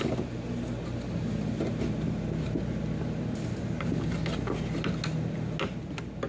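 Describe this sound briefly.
Plastic tool-holder fingers of a Bridgeport Torq-Cut 22 carousel tool changer being pushed and worked by hand into their interlocking slots, giving irregular clicks and plastic-on-plastic rubbing over a steady low hum.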